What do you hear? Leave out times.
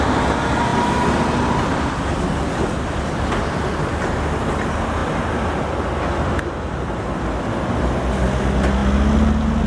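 Heavy lorry pulling a low-loader trailer past at slow speed, its diesel engine running steadily over tyre and road noise, with other traffic behind.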